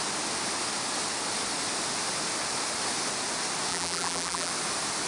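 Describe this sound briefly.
Forest waterfalls and cascading streams running full after heavy rain: a loud, steady rush of falling and tumbling white water.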